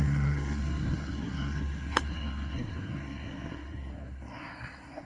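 A golf club strikes the ball once, a single sharp click about two seconds in, on a short chip shot. Under it a low engine rumble is heard, fading away over the next few seconds.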